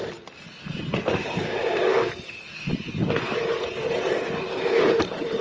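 Dirt jump bike riding over packed-dirt jumps and through a berm: tyres rolling and scraping on the dry dirt, in rushes that swell and fade with each jump, mixed with wind rushing past the mounted camera.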